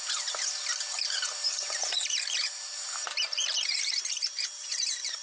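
High-pitched, squeaky chatter of rapid chirps: a sped-up stretch of the recording, with the voices pitched far up into a chipmunk-like squeak and no low sound at all.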